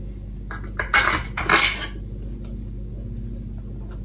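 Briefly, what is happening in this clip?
Small stainless steel nuts, washers and bolts clicking and clinking against a plastic enclosure as they are fitted by hand.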